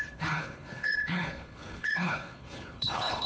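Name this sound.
breathing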